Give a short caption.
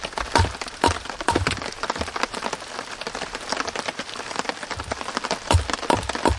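Sharp wooden cracks of a blade chopping and splitting kindling on a log.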